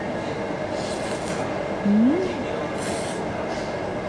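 Cold naengmyeon noodles slurped three times in quick pulls, with a short rising hum between the first two slurps.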